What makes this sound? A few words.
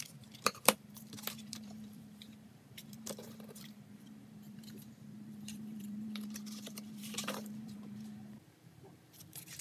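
scissors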